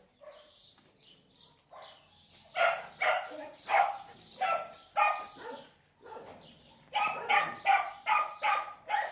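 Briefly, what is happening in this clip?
Dog barking: about five bursts of quick, sharp barks, several barks to a burst, with pauses between them.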